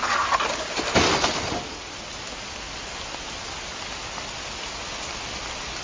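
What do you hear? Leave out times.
Heavy rain pouring steadily onto a road, an even hiss.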